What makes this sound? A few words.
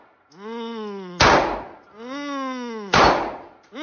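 gun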